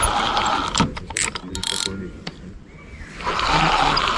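Spinning fishing reel being cranked to wind in line, a whirring gear noise in two spells with a few sharp clicks and knocks between them.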